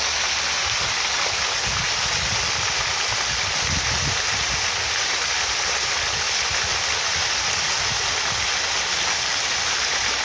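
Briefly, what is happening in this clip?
Pond fountain spray falling back onto the water: a steady, even rush of splashing water, with an irregular low rumble underneath.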